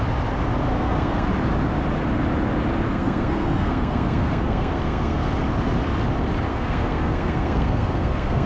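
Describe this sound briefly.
Steady rush of wind and road noise from riding a two-wheeler through city traffic, with engine hum from the surrounding vehicles.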